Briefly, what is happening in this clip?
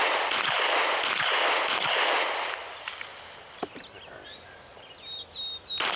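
FN 509 9mm pistol firing 115-grain ammunition without the suppressor fitted, for an unsuppressed baseline.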